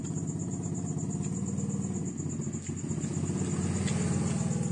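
An engine running steadily with a rapid even putter, a little louder from about three and a half seconds in.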